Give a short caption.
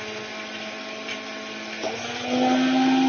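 Electric mixer grinder with a steel jar running, grinding garlic cloves and ginger.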